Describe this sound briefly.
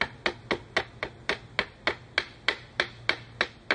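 Hatchet hewing a wooden stave held upright on a chopping stump.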